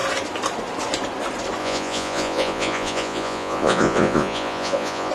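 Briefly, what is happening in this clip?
A wooden spoon stirring thick chana dal in a steel cooking pot, scraping and knocking against the pot over the steady popping of the simmering dal.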